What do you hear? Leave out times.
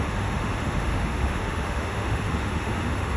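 Steady cabin noise of a car driving on a snow-covered road.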